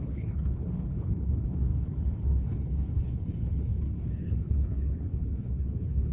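A steady low outdoor rumble throughout, with a couple of faint, short meows from a stray cat.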